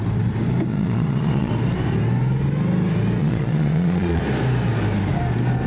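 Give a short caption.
Citroën 2CV's air-cooled flat-twin engine heard from inside the cabin as the car pulls away and accelerates.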